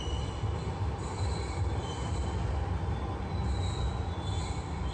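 Palembang LRT train pulling into an elevated station platform: a steady rumble with thin, high wheel squeals that come and go on the rails.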